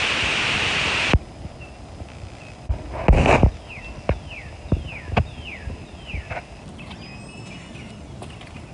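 A steady hiss that cuts off suddenly about a second in, then a sharp knock, followed by a bird singing a run of short falling whistles, six or so in a row.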